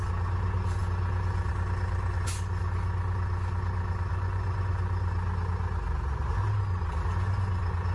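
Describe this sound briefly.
Detroit Diesel two-stroke diesel engine running steadily, heard from inside the truck's cab. Its note dips briefly a few times.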